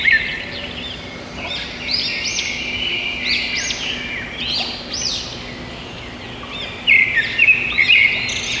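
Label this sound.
bird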